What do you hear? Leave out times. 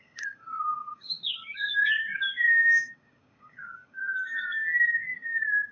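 Birds singing: clear whistled phrases that glide up and down in pitch, broken by short pauses.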